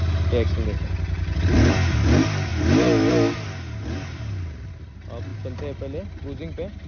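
Royal Enfield Continental GT 650's parallel-twin engine, fed through twin silencers, starting on the electric starter and catching at once. It is then revved, loudest between about one and a half and three and a half seconds in, before easing back towards idle.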